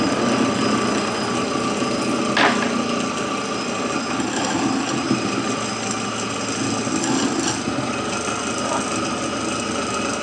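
Heavy disc of a gyroscope apparatus spinning fast on its axle, a steady whir, with one sharp click about two and a half seconds in.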